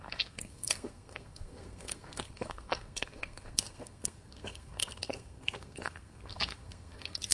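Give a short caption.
Close-miked chewing of a dense, fudgy chocolate brownie: a steady stream of soft, sticky mouth clicks and smacks with occasional bites, no steady rhythm.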